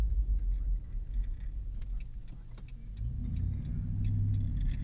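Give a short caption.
Ram 1500 pickup's 4.7-litre V8 running under a low rumble.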